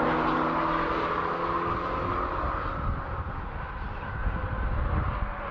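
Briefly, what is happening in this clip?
Camouflaged BMW X1 prototype driven hard on a race track.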